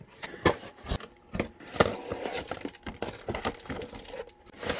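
A cardboard box being opened by hand and an NVR recorder in plastic air-cushion packaging lifted out: scattered cardboard knocks and clicks with crinkling plastic rustle, the rustle strongest about two seconds in and near the end.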